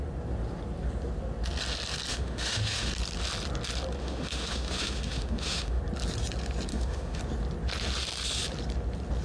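Crusty bread loaf being pulled apart by hand, its crust crackling in a run of short crackles about one and a half seconds in, lasting a few seconds, then one more brief burst near the end.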